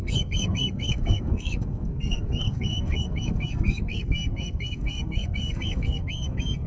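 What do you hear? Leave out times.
Juvenile osprey calling.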